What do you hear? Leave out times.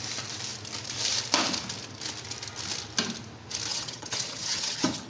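Aluminium foil crinkling and rustling as it is handled and folded.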